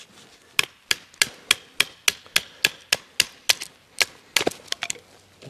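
A wooden baton striking the spine of a Beavercraft BSH3 bushcraft knife about a dozen times in quick, even succession, about three knocks a second, batoning the blade down through a short upright log to split it.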